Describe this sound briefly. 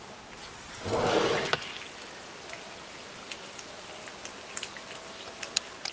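A quick run of light clicks and knocks.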